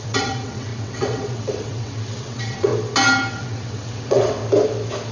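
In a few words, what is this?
stirring pot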